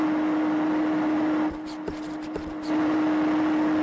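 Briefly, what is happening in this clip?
Vacuum cleaner running.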